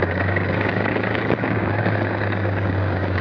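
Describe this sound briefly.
KTM 390 Adventure's single-cylinder engine running at low, fairly steady revs on a dirt trail ride.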